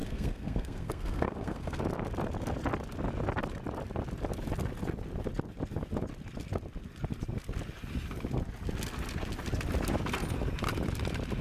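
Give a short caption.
Mountain bike riding fast down a dirt singletrack: heavy wind noise on the microphone over the rumble of tyres on dirt and the rattle and knocks of the bike over bumps.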